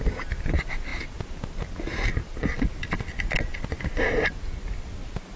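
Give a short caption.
Irregular knocks, taps and scrapes close to the microphone as a baby's hands grab and bump the camera.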